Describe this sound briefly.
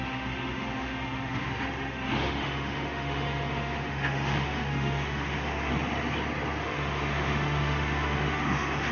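Diesel tractor engine working under load, hauling a heavily loaded sugarcane trailer.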